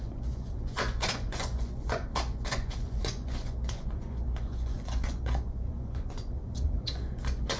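A deck of cards being shuffled by hand: an irregular patter of short card flicks and slaps, over a low steady hum.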